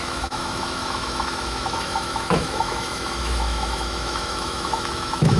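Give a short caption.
Single-serve coffee maker brewing: a steady pump hum and hiss as coffee streams into a glass mug.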